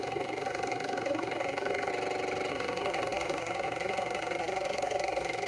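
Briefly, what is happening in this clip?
TCM FD30 forklift engine running steadily, heard close to the torque converter bell housing. The owner traces its tok-tok knocking noise to a cracked torque converter input plate.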